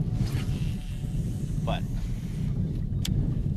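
A heavy musky rod cast with a baitcasting reel, a faint whir in the first second as the lure flies and line pays out, over a steady low rumble. A single sharp click comes about three seconds in.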